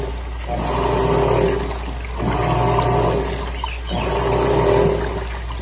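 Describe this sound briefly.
Electrolux LTC15 top-loading washing machine agitating its load.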